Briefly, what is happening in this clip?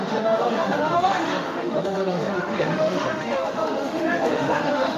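Overlapping chatter of many women talking at once around dining tables, steady throughout.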